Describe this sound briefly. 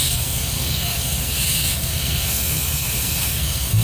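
Airbrush spraying paint in short, controlled passes.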